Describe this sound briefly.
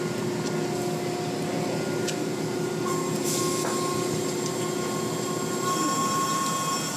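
Automatic car wash running: rotating cloth brushes working over a car under water spray, with a steady motor hum and spray hiss.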